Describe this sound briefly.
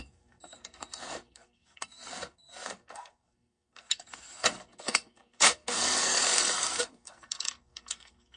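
Clicks, scrapes and clatter of hand tools and parts being worked on a Redmax GZ360 chainsaw's muffler.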